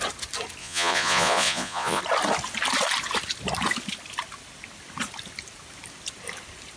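A dog splashing and sloshing in a shallow trickling stream, a run of small irregular splashes that stops about four and a half seconds in.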